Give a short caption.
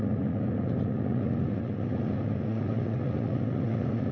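Car engine and tyre noise heard from inside the cabin while driving on a paved highway: a steady low drone.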